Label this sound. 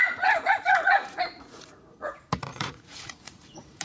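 dog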